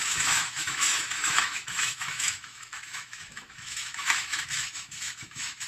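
Aluminum foil crinkling and crackling in quick, irregular rustles as it is pressed and folded down over the rim of a baking pan.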